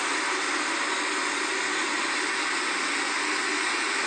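Countertop electric blender running steadily, its motor churning a liquid cake batter of oil, milk, eggs and sugar, then switched off abruptly at the very end.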